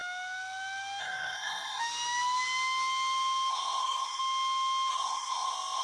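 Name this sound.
siren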